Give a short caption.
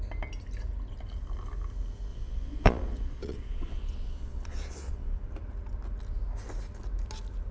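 Drinking sounds from a ceramic mug.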